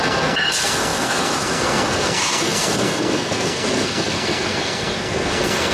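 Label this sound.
freight train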